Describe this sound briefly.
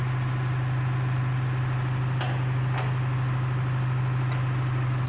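An engine idling with a steady low hum, with a few sharp metal clanks and knocks from work on the truck chassis.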